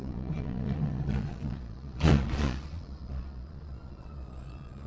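Blackpool tram running with a steady low rumble. A loud, brief burst of noise, a clunk or rush across all pitches, comes about two seconds in.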